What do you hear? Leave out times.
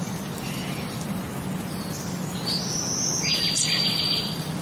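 Birdsong laid on as a looped background track.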